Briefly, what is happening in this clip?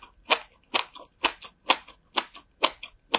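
Close-miked chewing of salted herring roe (kazunoko).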